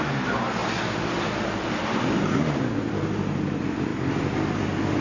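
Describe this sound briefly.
Ferrari F12berlinetta's 6.3-litre V12 idling fast just after start-up.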